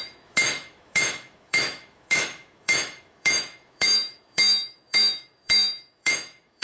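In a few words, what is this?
hammer on anvil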